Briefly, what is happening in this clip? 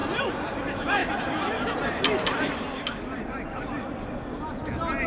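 Football players and coaches shouting across an empty stadium pitch, their calls carrying with no crowd noise.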